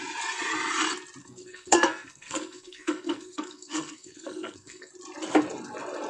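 Soya chunk curry simmering in an open steel kadhai on a gas burner: the gravy bubbles and pops in many small irregular plops. A short hiss as the lid comes off at the start, and a sharp metal click about two seconds in.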